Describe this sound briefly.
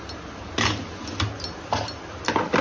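Stainless steel tiffin containers and a serving spoon clinking and clattering now and then as food is packed and the containers are stacked into a wire carrier.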